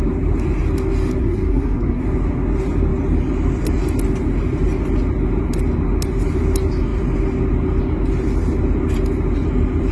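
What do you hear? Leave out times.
A steady low mechanical drone, engine-like, runs unbroken throughout.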